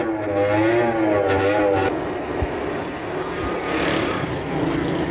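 Engine running, its pitch wavering up and down for about the first two seconds; then the sound cuts abruptly to a steadier, noisier engine sound.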